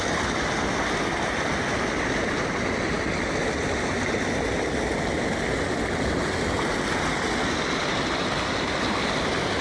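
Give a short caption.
Small waterfall: water pouring over a rock ledge and rushing across a sloping rock bed just in front of the microphone. It makes a loud, steady rush.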